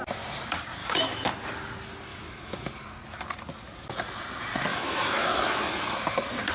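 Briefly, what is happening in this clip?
Skateboard on concrete: urethane wheels rolling with a rough hiss, broken many times by sharp cracks of the tail popping and the board landing, often two in quick succession. There are scrapes of the board grinding along a ledge.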